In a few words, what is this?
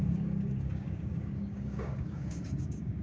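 engine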